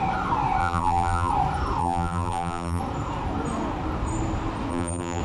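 Emergency vehicle siren in a fast yelp pattern, a falling wail repeating about three times a second, which stops about one and a half seconds in. Street traffic rumbles underneath.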